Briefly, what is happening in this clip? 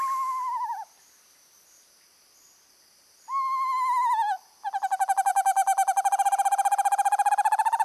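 Eastern screech owl calling.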